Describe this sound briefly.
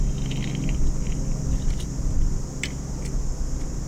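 Scattered light clicks and scrapes of small plastic toy cars being handled.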